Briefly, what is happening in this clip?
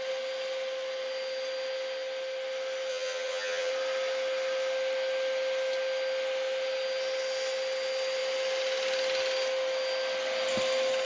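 Scheppach bench disc sander running with a steady motor hum while a small piece of fruitwood is pressed against the sanding disc to grind off the excess.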